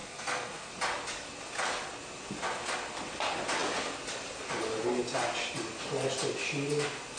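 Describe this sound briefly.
Irregular clicks and knocks of hand work on a bare pickup-truck door, as a removed part is fitted and bolted back on.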